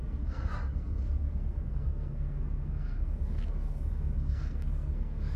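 Deep, steady rumble of a film soundtrack's tense ambience, with a few faint short noises scattered over it.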